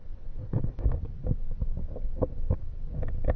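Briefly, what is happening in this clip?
Underwater ambience picked up by a submerged camera: a low, muffled rumble with irregular soft clicks and knocks, a few of them sharper.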